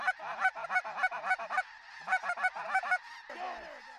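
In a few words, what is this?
snow geese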